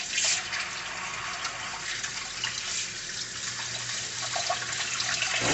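Kitchen tap running while hands are washed under it, a steady hiss of water that stops near the end.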